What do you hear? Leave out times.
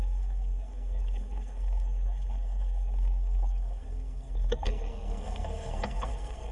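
Minn Kota Turbo 50 electric trolling motor running submerged in a tub of water, its propeller churning the water.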